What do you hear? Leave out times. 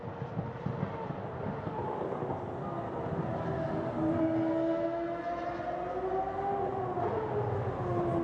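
Ferrari Formula 1 car's engine running at racing revs, its pitch rising and falling as it accelerates, shifts and brakes.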